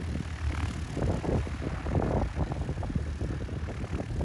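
Small propeller airplane's engine running with a steady low drone.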